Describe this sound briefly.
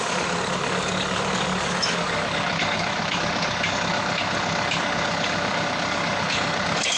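Same Argon tractor's diesel engine running steadily as it drives a rear-mounted earth auger boring a sapling hole in stony soil.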